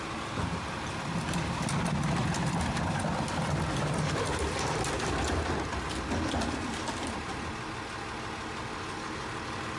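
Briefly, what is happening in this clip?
Autocar Heil rear-loader garbage truck at work.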